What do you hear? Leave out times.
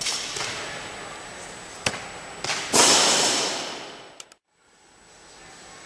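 Weightlifting training-hall sound in several short stretches broken by silent cuts: voices in the background and sharp knocks of barbells.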